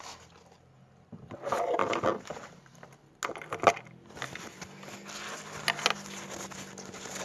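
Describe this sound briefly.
Rummaging through a backpack close to a phone's microphone: scattered rustles, scrapes and clicks of handled items.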